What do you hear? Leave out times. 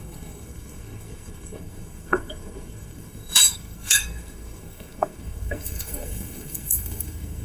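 Spatula clicking and scraping against a frying pan and a plate as fried dhuska are lifted out of hot oil, over a faint sizzle of the oil.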